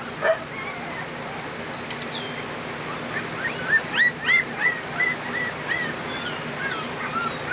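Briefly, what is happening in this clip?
Young Kerry Blue Terrier puppies, about 20 days old, whining and yelping.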